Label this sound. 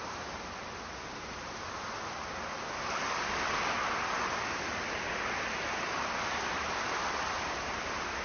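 wind and waves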